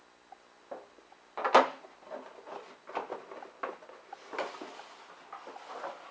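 Handling noise of small hard objects: a sharp knock about two seconds in, then irregular light clatter and rustling, and another sharp click near the end.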